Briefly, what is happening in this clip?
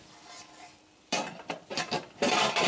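Cast iron pan scraping and rubbing against a wood-fired pizza oven as it is slid inside.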